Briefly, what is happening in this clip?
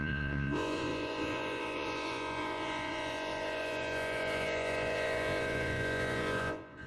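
Chord horn of an approaching Amtrak California bilevel train, cab car leading, sounding several blasts for the grade crossing.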